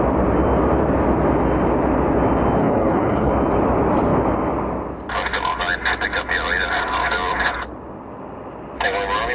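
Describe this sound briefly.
Air traffic control radio audio.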